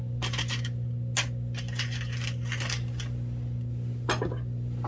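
Light metallic clicks and clinks of a small screw being picked up and handled, coming in irregular clusters over the first three seconds, then a sharper single click about four seconds in.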